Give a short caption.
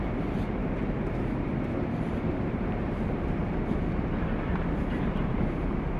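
Steady, even rumble of the car ferry Oosado Maru's engines and ventilation, heard inside its passenger decks.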